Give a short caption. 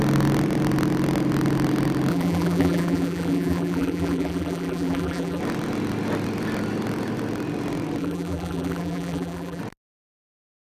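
Heavy recovery truck's diesel engine running at low speed, heard from inside the cab.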